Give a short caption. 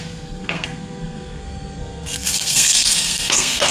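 Food frying in hot oil in a wok.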